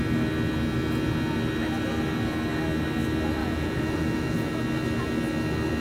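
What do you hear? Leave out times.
Cabin noise of a Boeing 737-800 climbing after takeoff, heard from a window seat beside the engine: the steady drone of its CFM56-7B turbofan, a deep rumble with several steady whining tones above it.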